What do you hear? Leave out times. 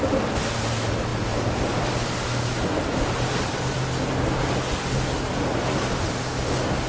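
Wind buffeting the microphone and water rushing and splashing along the hull of a small boat under way, with a steady low hum underneath. The electric outboard makes no distinct engine note, so wind and chop are the main sound.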